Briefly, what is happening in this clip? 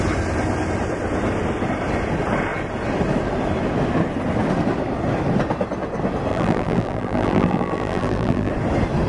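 An intermodal freight train's stack cars and trailer flatcars rolling past at speed, giving a steady noise of wheels on rail.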